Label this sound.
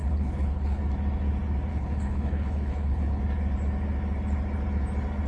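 vehicle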